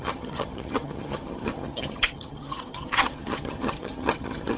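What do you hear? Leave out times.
Potato chips crunched between the teeth: sharp, crackly crunches in clusters.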